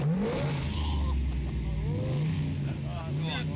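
An SUV's engine running: it revs up briefly near the start, then settles into a steady low rumble.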